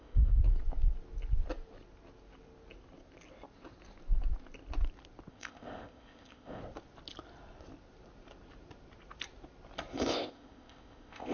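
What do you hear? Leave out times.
Close-miked eating sounds of cheese tteokbokki: chewing and biting soft chewy rice cakes, fish cake and melted cheese, in irregular wet smacks and squishes.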